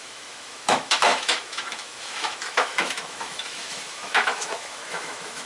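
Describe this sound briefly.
Knocks and clatter of things being handled at a wooden TV stand while cables are worked behind the television.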